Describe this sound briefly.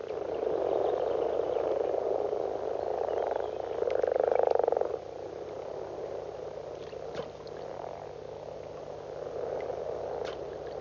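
Chorus of male common frogs giving their mating calls.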